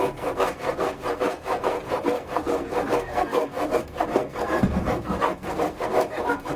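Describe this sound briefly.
Hand saw cutting through a wooden board with quick, even back-and-forth strokes.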